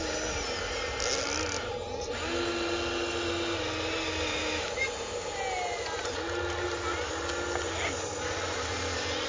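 Electric motors of a Huina remote-control model excavator whining over a steady hum, the pitch stepping up and down in spells of about a second as the boom, arm and swing move.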